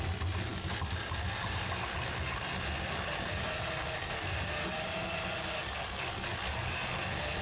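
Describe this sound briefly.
Electric drum drain-cleaning machine running steadily, its spinning cable being fed into a kitchen sink drain plugged with grease. Its motor tone rises and falls slowly as the cable meets varying resistance.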